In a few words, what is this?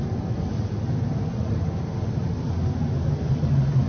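background rumble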